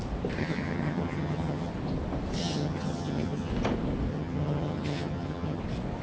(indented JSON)
{
  "title": "Dom, Altstadt-Nord, Köln, Deutschland - Im Kölner Dom | in the Cologne Cathedral",
  "date": "2013-06-25 19:21:00",
  "description": "im Dom an einem Teelichfeld, ab und an fallen Münzen in einen Opferstock, Teelicher fallen herunter, abgebrannte Lichter werde beräumt und neue aufgestellt, ein Baby quengelt | in the cathedral beside a field of candle lights, sometimes coins falling in a offertory box, candle lights falling down, burndt down lights are put away and set up new, a baby whines",
  "latitude": "50.94",
  "longitude": "6.96",
  "timezone": "Europe/Berlin"
}